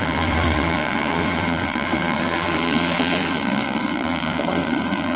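Kubota DC-93 crawler combine harvester's diesel engine running steadily in a low, even drone as the machine moves through deep mud.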